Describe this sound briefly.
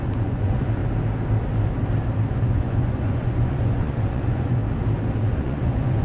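Steady low rumble of motor vehicles.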